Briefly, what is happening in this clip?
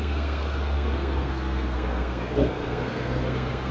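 Town road traffic.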